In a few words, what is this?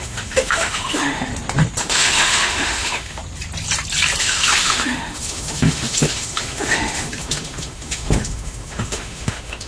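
pouring water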